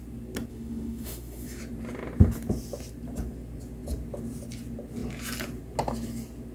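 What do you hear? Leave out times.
Irregular clicks, taps and light metal clinks of airsoft rifle parts and small tools being handled and set down during a handguard swap, with a steady low hum underneath.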